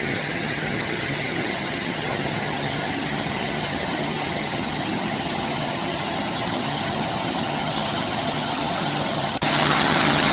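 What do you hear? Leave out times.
Shallow river water rushing steadily over a low weir.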